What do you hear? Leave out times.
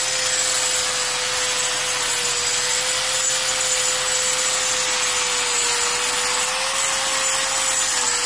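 Electric angle grinder with a 4-inch cup wheel grinding the face of a flour-mill stone, dressing (roughening) its grinding surface. It runs continuously: a steady whine that wavers slightly in pitch over a harsh, gritty hiss from the stone.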